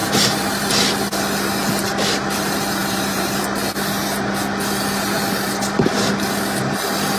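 Aerosol can of clear gloss lacquer hissing as the final medium-to-thick coat is sprayed onto a 3D-printed helmet, in passes with brief breaks. A steady low hum runs underneath, and there is a brief squeak about five and a half seconds in.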